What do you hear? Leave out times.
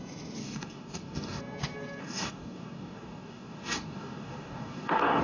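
Light scrapes and small knocks of marking tools on a wooden block: a steel square laid against the wood and a marker pen drawing lines.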